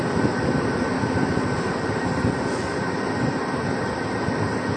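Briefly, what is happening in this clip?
Steady, fairly loud noisy rumble with a faint thin high tone running through it, the kind made by machinery or moving air.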